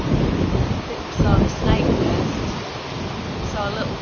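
Gusty wind buffeting the microphone, a loud low rumble that swells and eases.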